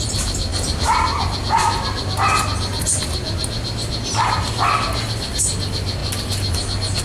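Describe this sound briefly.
A steady, rapidly pulsing high insect trill runs throughout. Over it come short animal calls, one at a time or in pairs, at irregular intervals.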